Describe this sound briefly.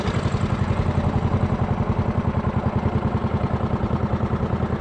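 Small engine running steadily at a low speed, with a fast, even chugging beat. It has just been started.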